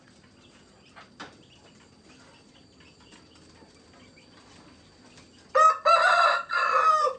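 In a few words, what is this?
rooster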